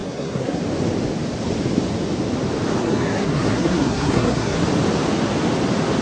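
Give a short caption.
Ocean surf: waves breaking and washing in.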